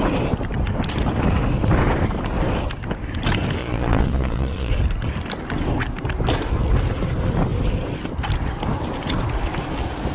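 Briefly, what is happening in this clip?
Wind rushing over a GoPro's microphone as a mountain bike rides down a wooden roll-in and over dirt jumps, with tyre rumble and frequent rattles and knocks from the bike.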